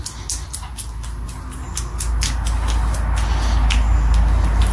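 Small sticky clicks and squelches of grease being pressed by hand through a wheel roller bearing as it is packed, with a low rumble building from about two seconds in.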